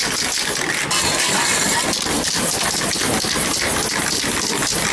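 Aerosol spray paint can hissing as paint is sprayed onto a board, with short breaks between spurts.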